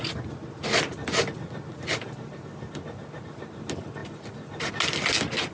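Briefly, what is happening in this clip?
Dry cat kibble rattling and clicking inside a round cardboard food-puzzle toy as a cat paws and noses at the holes, in scattered short bursts with quiet gaps between.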